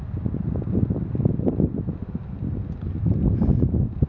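Wind buffeting the microphone: an uneven, gusty low rumble that grows a little stronger near the end.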